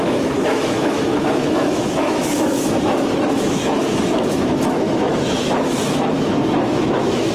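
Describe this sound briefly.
Narrow-gauge Porter steam locomotive No. 58 and its open passenger car rolling past close by, the wheels clattering over the rail joints. The sound grows steadily louder as the train comes alongside.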